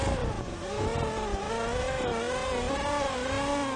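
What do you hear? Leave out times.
Electric motors and propellers of a small radio-controlled VTOL plane whining in flight. The pitch wavers up and down with the throttle.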